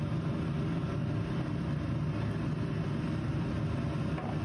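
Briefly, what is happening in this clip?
A loud, steady low hum of a running motor.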